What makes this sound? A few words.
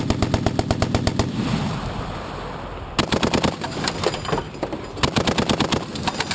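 machine gun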